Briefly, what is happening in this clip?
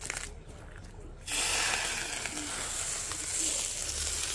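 Liquid poured from a small pan into a hot cooking pot of rice, hitting the hot metal and sizzling.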